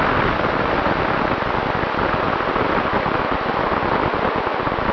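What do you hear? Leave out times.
Sonicmodell Mako FPV wing in flight, heard through its onboard camera: a loud, steady rush of wind over the microphone mixed with the noise of its brushless motor and propeller, with a faint steady tone running under it.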